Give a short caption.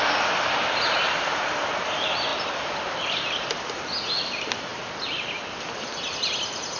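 Outdoor background.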